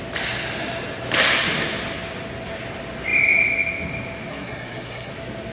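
Two sharp knocks, the louder about a second in, then a single steady high tone held for about a second and a half, over a constant low hum.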